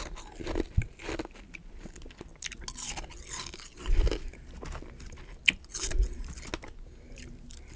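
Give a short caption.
Close-miked chewing of powdery freezer frost (humidifier freezer frost): a dense run of irregular crisp crunches.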